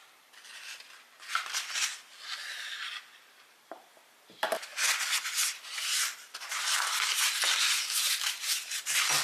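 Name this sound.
packaging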